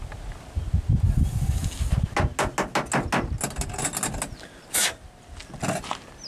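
A quick run of small clicks and rattles as syringe, dart and kit parts are handled, then a short, loud hiss about five seconds in.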